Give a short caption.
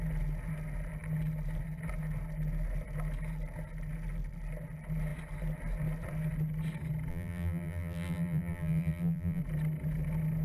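Loud, steady rumble of road vibration and wind picked up by a GoPro Hero 2 clamped to a bicycle's seat post as the bike rides over a gravel track.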